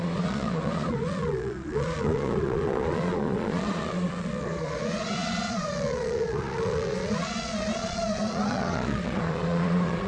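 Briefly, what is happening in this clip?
Motors and propellers of a 5-inch FPV quadcopter, iFlight Nazgul Evoque F5, whining close up from the onboard camera. The pitch wavers up and down as the throttle changes.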